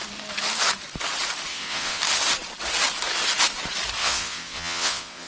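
Footsteps crunching through dry fallen leaves, each step a short crackle, about one and a half steps a second.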